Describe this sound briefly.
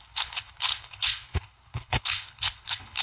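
A plastic 4x4 Fisher cube, a shape-mod twisty puzzle, being turned by hand for its first turns.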